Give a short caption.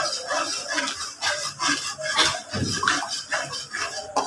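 Metal spatula scraping and stirring in a metal wok with quick, repeated strokes through melted butter and honey being cooked down to thicken.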